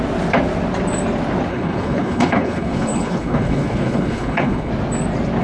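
Cabin noise inside a Scania K360IB coach on the move: the engine and road make a steady low rumble. A sharp click comes about every two seconds, the loudest sound.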